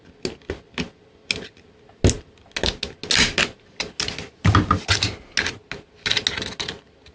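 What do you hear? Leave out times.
Small plastic clicks, snaps and scrapes as a small screwdriver pries apart the glued two-half plastic housing of a One Connect cable's connector.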